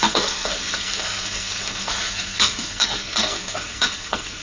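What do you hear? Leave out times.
Ground chilli-belacan paste sizzling in hot oil in a wok, with a metal spatula scraping and tapping against the pan as it is stirred.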